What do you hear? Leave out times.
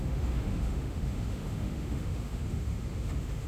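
Heavy rain falling steadily in a thunderstorm, over a continuous low rumble of thunder.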